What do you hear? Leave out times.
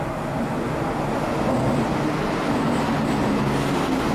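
Toei Ōedo Line subway train pulling into the station.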